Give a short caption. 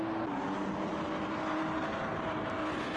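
Drift cars sliding on track, among them a 1996 BMW 528i E39. The engines rev hard, their pitch rising and falling again and again, over a continuous hiss of tyres squealing and skidding.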